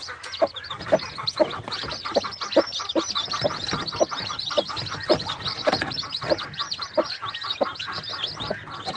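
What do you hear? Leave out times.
A broody free-range hen clucking and her newly hatched chicks peeping.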